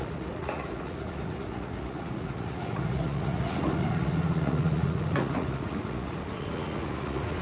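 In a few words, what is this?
engine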